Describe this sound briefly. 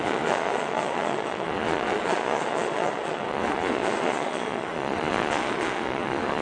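New York City Subway R211A train approaching through the tunnel into the station: a steady noise of steel wheels running on the rails, with faint repeated clicks of the wheels over rail joints.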